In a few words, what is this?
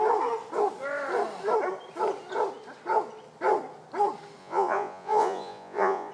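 dog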